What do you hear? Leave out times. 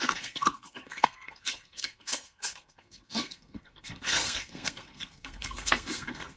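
A person eating close to the microphone: a steady, irregular run of chewing, smacking and crunching noises.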